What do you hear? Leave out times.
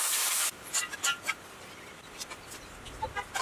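Sandblasting gun stripping rust from a small round engine part.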